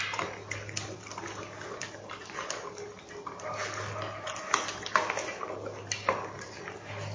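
Several dogs eating together from one stainless steel bowl: chewing, with many irregular clicks and clinks of food and muzzles against the metal bowl.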